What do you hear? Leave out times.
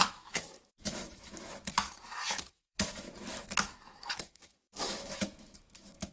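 Fingerboard rolling over wooden ramps and boxes, with its wheels rushing on the wood and sharp clacks as the board pops and lands.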